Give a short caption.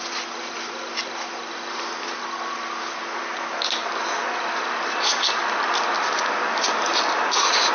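A person chewing flatbread close to the microphone, with many sharp wet mouth clicks and smacks scattered throughout, and the soft tearing of the bread between bites.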